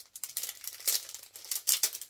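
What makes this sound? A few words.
plastic bag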